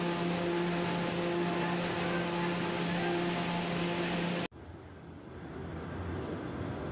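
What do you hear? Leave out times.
Automatic corrugated board-making machine running.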